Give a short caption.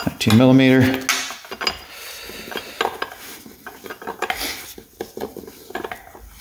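Cordless impact driver running the case bolts into a transfer case in several bursts.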